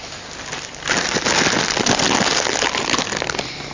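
Crinkly packaging being crumpled and rustled as a person settles down onto it. It is a dense, loud crackle that starts about a second in and lasts roughly two and a half seconds.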